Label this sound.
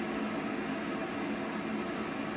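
water tap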